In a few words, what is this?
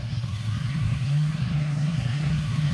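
snowmobile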